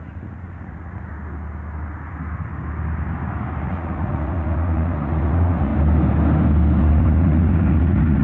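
Low, steady engine rumble growing louder over several seconds, then dropping sharply just before the end.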